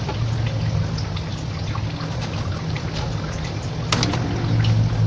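Fried instant noodles being served into foam takeaway boxes: scattered light taps and scrapes, with one sharper clack about four seconds in, over a steady low hum.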